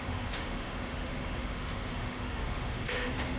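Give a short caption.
Metal tongs clinking now and then against stainless steel trays and counter as shawarma wraps are filled, over a steady mechanical hum.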